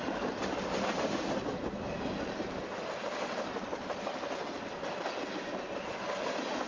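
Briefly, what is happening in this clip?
CSX freight train's boxcars rolling past close by, steel wheels clattering in a regular clickety-clack over the rail joints along with a steady rumble.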